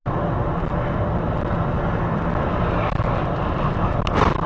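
Steady road and engine rumble of a car driving on a highway, heard from inside the vehicle, starting abruptly about a quarter of a second in. A brief, louder, harsher noise comes near the end.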